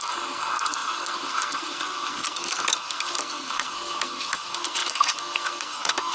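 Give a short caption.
Scattered clicks, knocks and rattles of plastic and metal parts and hand tools as a pickup's grille and front bumper trim are fitted back on.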